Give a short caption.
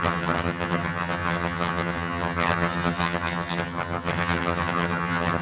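Steady rushing noise of a small motorboat under way: wind on the microphone and water running along the hull over the motor's low rumble.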